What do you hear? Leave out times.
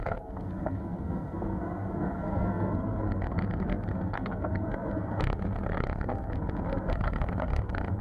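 Loud wind buffeting and road rattle on a bicycle-mounted camera while riding, with many sharp knocks from the road surface.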